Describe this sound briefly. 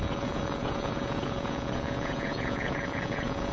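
Steady background hiss with a faint hum.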